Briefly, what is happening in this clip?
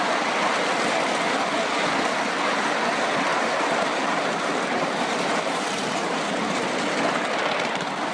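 A live-steam miniature Atlantic-type coal-fired steam locomotive and its riding car running along a ride-on track, heard from just behind the engine. The noise of wheels on rail and the running engine is loud and steady, with no break.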